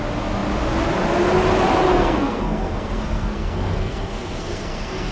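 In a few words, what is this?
traffic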